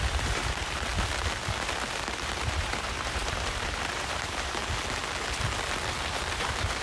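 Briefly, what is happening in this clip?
Heavy rain falling steadily, with many sharp drops tapping on an umbrella overhead.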